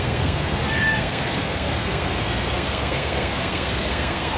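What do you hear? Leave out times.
Footsteps and rustling on a dry, leaf-littered woodland path, with scattered faint crackles over a steady background hiss. There are a couple of faint, short high calls.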